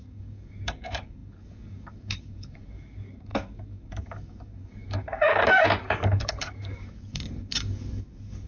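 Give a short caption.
Lee reloading press being worked to seat a primer in a rifle case: scattered light metal clicks.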